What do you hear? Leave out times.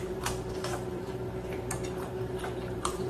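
Close-up eating sounds of fried chicken wings: wet chewing and lip smacks, with scattered short sharp clicks as the meat is pulled apart by hand and bitten, over a steady faint hum.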